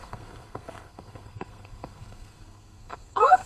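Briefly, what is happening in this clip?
Human voices screaming and yelling without words.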